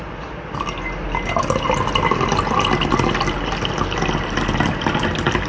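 Tea trickling in a thin stream from a small pouring vessel into a cup. It starts about a second in and runs on steadily.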